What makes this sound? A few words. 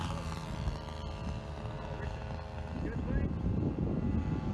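model airplane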